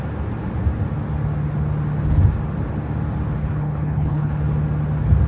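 Steady drone of a moving car heard from inside the cabin: a low engine hum with road noise.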